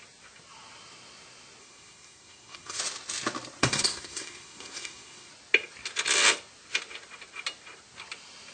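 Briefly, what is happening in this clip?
Scattered sharp metallic clinks and small rattles, several with a brief ring, as steel bolts are handled and fitted into an engine flywheel.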